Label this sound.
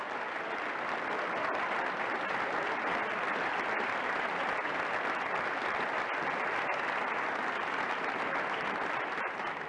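applause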